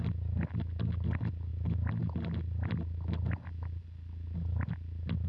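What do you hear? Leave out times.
Electric guitar played through the Line 6 HX Stomp's Glitch Delay.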